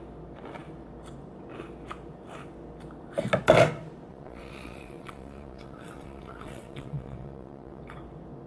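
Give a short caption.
Mouth chewing and crunching on a spoonful of Hot Cheetos soaked in milk, faint and repeated.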